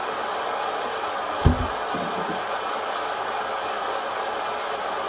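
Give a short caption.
Kaffelogic hot-air coffee roaster running, its fan blowing a steady rushing noise with the beans tumbling in the roast chamber.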